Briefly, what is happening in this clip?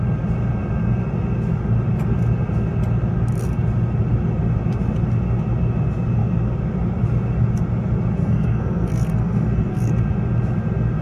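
Scattered sharp metallic clicks from a socket ratchet wrench turning the air-gap adjustment nuts on a motor's disc brake. Under them runs a steady low rumble with faint steady whine tones.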